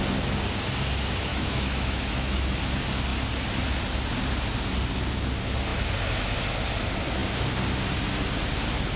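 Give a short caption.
Automatic tunnel car wash running: a loud, steady rush of water spray jets over a low machinery hum.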